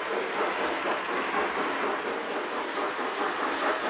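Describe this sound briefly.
Lionel O-gauge model trains rolling past on plastic-roadbed track: a steady clatter of wheels over the rail joints.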